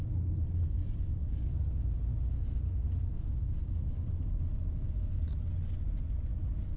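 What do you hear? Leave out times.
Campervan driving along, heard from inside the cab: a steady low rumble of engine and tyres on the road.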